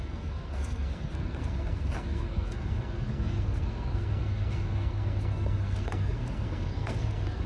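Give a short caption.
A car engine running with a deep, steady low rumble that grows louder, with a few faint clicks.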